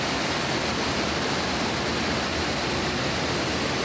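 Steady, even hiss of background noise, unchanging throughout.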